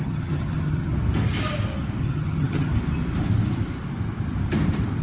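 Distant garbage truck's diesel engine running with a steady low rumble. A short hiss of air from its air brakes comes about one and a half seconds in.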